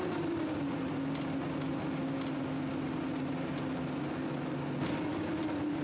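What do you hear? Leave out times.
A fire truck's diesel engine heard from inside the cab while driving. Its pitch rises and falls several times as the truck speeds up and eases off, over a steady road rumble with a few light rattles.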